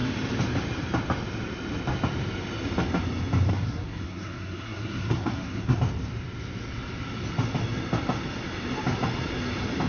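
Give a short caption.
A long train rolling past at steady speed: a continuous rumble.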